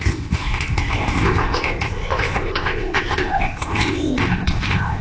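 Steel tubular box spanner clinking and tapping against a motorcycle's front fork and brake caliper as a bolt is worked, a string of sharp metallic clicks with one louder knock about four and a half seconds in.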